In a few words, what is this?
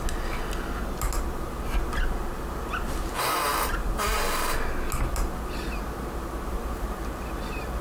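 computer mouse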